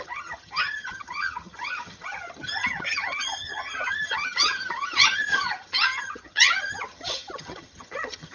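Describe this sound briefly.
Litter of six-day-old puppies squeaking and whimpering as they crawl and nurse on their mother, many short rising-and-falling squeals overlapping, in two busier spells.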